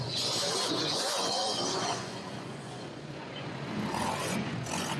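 Racing quad (ATV) engines revving unevenly as the machines struggle for grip in deep mud, the pitch rising and falling. Loudest about a second in, then quieter.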